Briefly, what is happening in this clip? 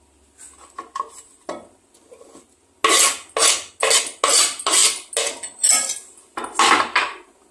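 Kitchen knife working freshly chopped coriander on a wooden board and into a glass bowl: a few light taps.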